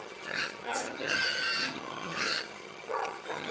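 A dog whining faintly in several short, high-pitched calls.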